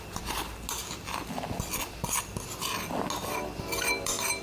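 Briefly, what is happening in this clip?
Metal bowl and spatula clinking and tapping against a glass mixing bowl in a series of sharp clicks, as powdered sugar is tipped into creamed butter and stirred in.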